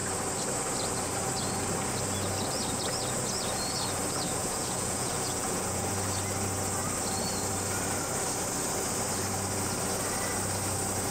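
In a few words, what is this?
insects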